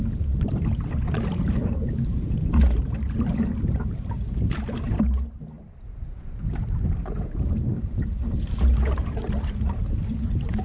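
Wind rumbling on the microphone over water lapping and splashing against a moving canoe, with a splash every second or two.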